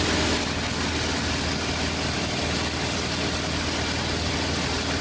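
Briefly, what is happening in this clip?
Cockpit noise of a T-28C Trojan in flight: its Wright R-1820 nine-cylinder radial engine running steadily with a constant drone, heard from inside the canopy.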